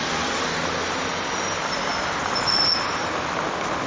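Steady city street traffic noise, with a faint high-pitched squeal for about a second and a half in the middle.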